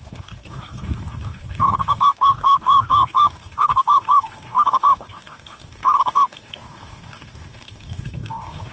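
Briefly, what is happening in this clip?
Zebra dove (perkutut) singing.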